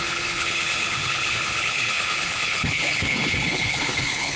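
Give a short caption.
Cordless drill running steadily, its bit enlarging a hole in the van's sheet-metal roof.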